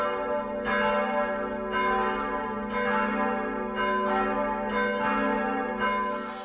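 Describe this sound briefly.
Church bells pealing.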